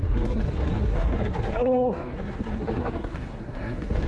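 Mountain bike rolling down a dirt singletrack: tyres rumbling over the ground, and the bike rattling and knocking over bumps. It gets quieter after about two seconds.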